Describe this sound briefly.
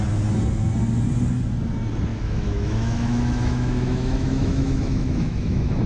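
Small scooter engine pulling away.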